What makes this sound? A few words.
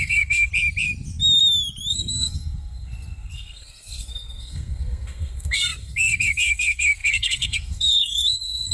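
magpie-robin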